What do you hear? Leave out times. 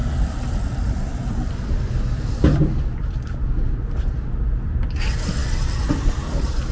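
Garden hose spraying water onto a foam-covered microchannel condenser coil, rinsing cleaner and packed grit out of the fins. A steady hiss of spray whose tone shifts as the stream moves across the coil, over a steady low hum.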